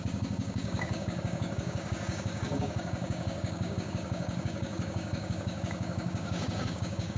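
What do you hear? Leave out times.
Hammer driving an iron chisel into a bamboo pole to cut the holes for a bamboo ladder.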